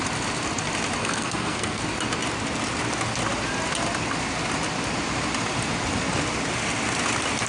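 Heavy thunderstorm rain pouring down: a steady, loud hiss with many scattered sharp ticks and crackles.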